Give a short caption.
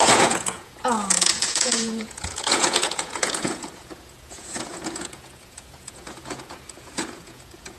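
Thin clear plastic blister packaging crinkling and crackling as mini football helmets are pried out of their moulded pockets, in irregular bursts with quieter pauses between, with small clicks and clacks of the plastic helmets.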